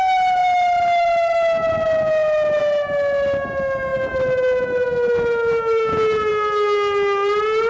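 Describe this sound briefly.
Outdoor emergency warning siren sounding a loud, slow wail in a monthly system test.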